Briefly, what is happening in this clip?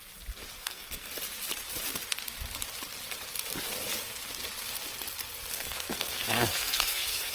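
Foil-wrapped trout sizzling on the grate of a small portable propane grill, a steady crackling hiss, with the foil crinkling now and then as the packets are handled.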